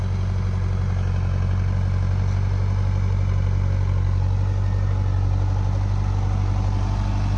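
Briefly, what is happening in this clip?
Tractor diesel engine running steadily under load while driving a rear rotavator that churns through a flooded, muddy paddy field.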